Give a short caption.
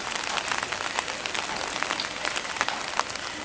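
A steady stream of rainwater pouring off a sheet-metal gutter outlet and splashing through a mesh screen into a plastic rainwater tank: a continuous splashing hiss scattered with small drip and splash ticks.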